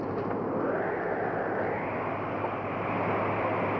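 Howling blizzard wind, a steady rush that swells louder and higher about two seconds in.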